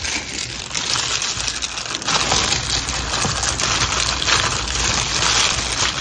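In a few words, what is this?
plastic gloves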